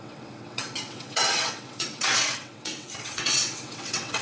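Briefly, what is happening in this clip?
A spatula stirring and scraping minced garlic frying in oil around a stainless steel pan.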